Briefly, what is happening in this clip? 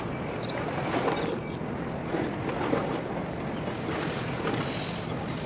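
Steady low rumble of a container ship and its escort tug under way across harbour water, with scattered clicks and a few short high chirps.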